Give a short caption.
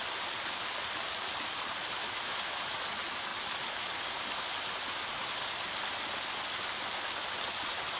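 Small waterfall pouring down a rock face into a shallow stream: a steady, even rush of falling and splashing water.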